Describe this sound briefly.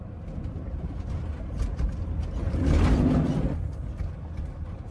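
Heavy truck's diesel engine running, heard inside the cab.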